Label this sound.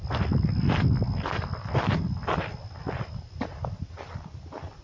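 footsteps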